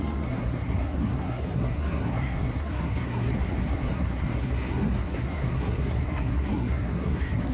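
Department-store escalator running as it carries a rider upward: a steady low rumble. Faint background voices sit behind it.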